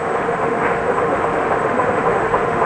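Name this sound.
bus engine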